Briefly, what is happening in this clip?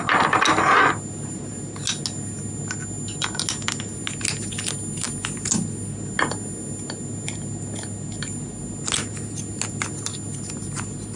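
Scattered clicks and taps of plastic lip gloss tubes being picked up and handled.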